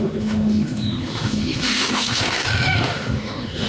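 A cat gnawing a chicken leg bone: faint crunching clicks, with a louder scraping rustle about two seconds in and a brief faint pitched call just after it, over a steady low hum.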